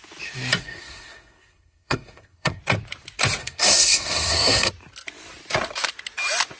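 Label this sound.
electric drill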